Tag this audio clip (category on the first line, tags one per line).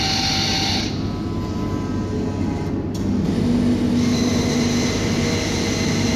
Sound effects > Other mechanisms, engines, machines
atmophere
field
recording